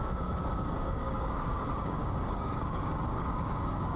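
Yamaha XTZ 150 single-cylinder motorcycle riding along at steady speed, its engine running under the steady rumble of wind and road noise on the rider's camera microphone.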